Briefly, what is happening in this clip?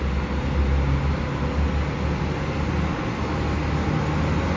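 Class 3000 diesel multiple unit (unit 3019) pulling away and coming past under power, its diesel engine hum and running noise growing steadily louder as it nears.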